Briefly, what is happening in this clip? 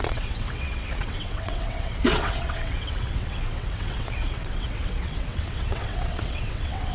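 Outdoor ambience of small birds chirping in short, high, repeated calls over a low steady rumble, with three sharp clicks spread through.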